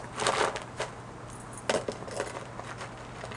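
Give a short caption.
Control-room ambience: a steady low hum with scattered short clicks and knocks.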